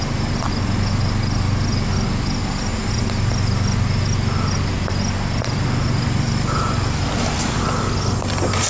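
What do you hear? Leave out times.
Insects chirping steadily in the background in a fast, even pulse.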